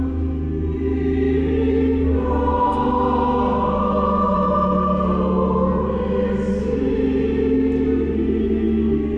St.Nikolai, Altstadt Spandau, Berlin, Deutschland - choir concert
public choir concert at St.Nikolai church, Berlin Spandau
(Sony PCM D50, Primo EM172)